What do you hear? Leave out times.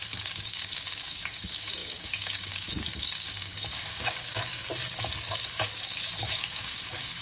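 Chopped garlic.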